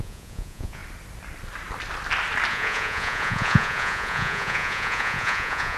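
Audience clapping, a dense patter of many hands that builds about one and a half seconds in and then holds steady.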